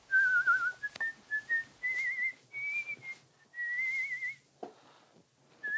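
A person whistling a slow tune: clear single notes in short phrases, held notes wavering with vibrato, the pitch stepping up toward the middle, with a pause about a second long near the end.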